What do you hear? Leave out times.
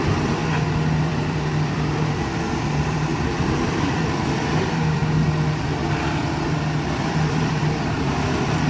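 Engine of a heavy forklift running steadily as the machine maneuvers.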